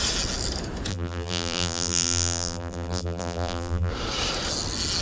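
A spinning reel being cranked steadily, winding in line.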